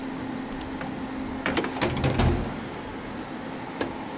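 Drawers of a steel tool chest being worked: a few metal clicks and rattles, then a drawer shut with a loud thud about halfway through, and a sharp click near the end as a lower drawer is pulled open on its slides. A steady low hum runs underneath.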